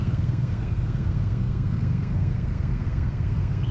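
Steady low rumble of road traffic at a level crossing, with a faint brief high tone about two seconds in.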